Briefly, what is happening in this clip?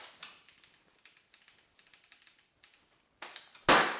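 Magfed paintball marker and its magazines handled in a fast magazine-change drill.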